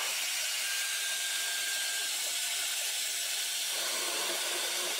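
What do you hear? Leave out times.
Vacuum extraction running with a steady hiss beside a lathe cutting a conical thread on steel in repeated automatic passes.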